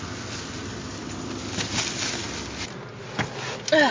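Outdoor traffic-and-wind noise with a few knocks and rustles from grocery bags and items being moved and packed. The background drops off suddenly about two and a half seconds in.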